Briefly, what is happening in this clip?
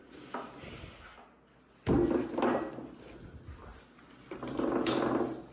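Cardboard jigsaw puzzle pieces being handled and pressed onto a wooden tabletop.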